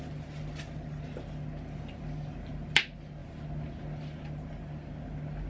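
A metal fork clicks sharply once against a plate about two and a half seconds in, with a few fainter taps of cutlery and a steady low hum underneath.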